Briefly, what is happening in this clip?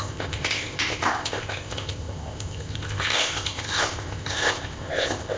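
Close-up eating sounds: chicken meat being torn apart by hand, bitten and chewed, with scattered wet clicks and crackles that cluster in short bursts, over a steady low hum.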